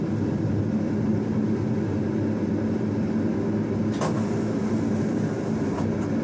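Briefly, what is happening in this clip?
Electric-hauled Intercity passenger train pulling out of a station, heard on board.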